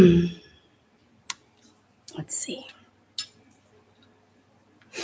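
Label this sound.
harmonica handling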